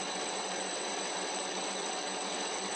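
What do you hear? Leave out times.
Metal lathe running steadily with the spindle in reverse and the half nuts engaged, taking a single-point threading pass.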